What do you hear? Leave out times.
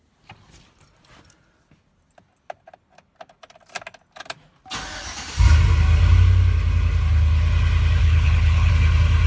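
A series of clicks and knocks.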